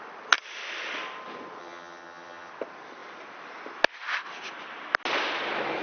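PCP air rifle firing: a sharp crack about half a second in, with two more sharp cracks later on, over a steady background hiss.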